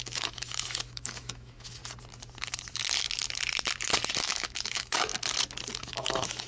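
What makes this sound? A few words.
card packs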